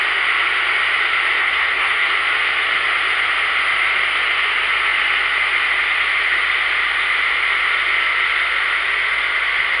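Rail mowing machine running as it backs away down the track: a steady hissing drone that eases off slightly toward the end.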